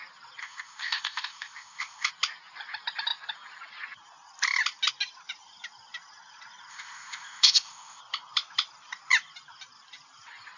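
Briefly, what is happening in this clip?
Common moorhen calls from a hunting lure recording: repeated bursts of rapid, pulsed chattering, broken by a few sharp single calls.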